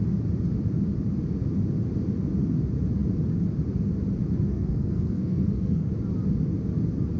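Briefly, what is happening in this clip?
Steady low roar inside the cabin of an Embraer ERJ-190 airliner in flight: the noise of its GE CF34 turbofan engines and the airflow, with a faint steady high whine.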